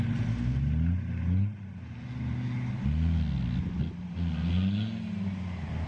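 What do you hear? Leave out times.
Modified off-road 4x4 engines revving hard as the vehicles drive through deep mud, the pitch climbing and falling again and again with throttle and gear changes.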